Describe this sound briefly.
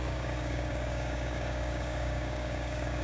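Small two-stroke generator engine running; in the first stretch it is the failing StormCat 60338, smoking and with an uneven, pulsing beat.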